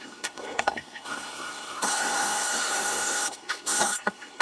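Craftsman 19.2-volt cordless drill boring a pilot hole into a wooden rifle stock for a sling swivel stud. The motor spins up to a steady whine, runs for about a second and a half, stops, then gives one short second burst.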